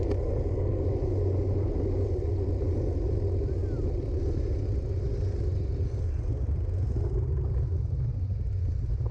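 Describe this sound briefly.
Steady, loud wind and road rumble on a handlebar-mounted camera of a road bike riding along a busy road.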